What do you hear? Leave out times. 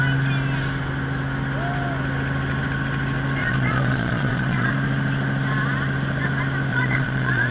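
Robinson R44 helicopter heard from inside its cabin: the steady low drone of its piston engine and rotors, holding an even pitch throughout.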